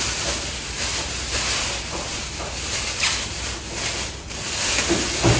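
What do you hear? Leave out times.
Boiled lean meat being torn into shreds by hand: a quiet, irregular rustling and scratching of fibres pulling apart.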